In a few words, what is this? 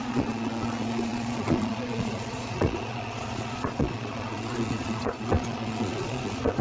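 glassware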